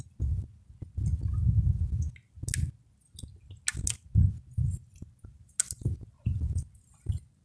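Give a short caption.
Wet fishing net being hauled in by hand over the side of a wooden boat: irregular dull knocks and wet squishing, with sharp clicks scattered throughout.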